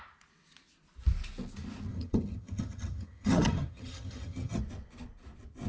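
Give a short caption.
Hand chisel and utility knife paring and scraping out a shallow recess in the MDF edge of a door, an irregular run of cutting and scraping with several sharp knocks of tool on wood.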